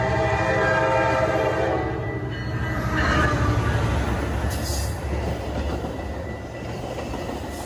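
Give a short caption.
Metra commuter train's locomotive horn blowing the grade-crossing signal of two long blasts, one short and one long, over the steady ringing of the crossing-signal bells.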